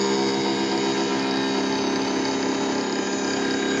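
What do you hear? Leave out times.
CNC engraving machine's high-speed spindle running steadily while its engraving bit cuts into a copper block: a continuous hum with several steady higher tones layered over it.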